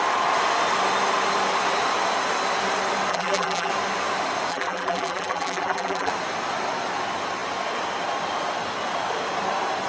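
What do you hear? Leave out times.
Steady outdoor ambience of the football match broadcast.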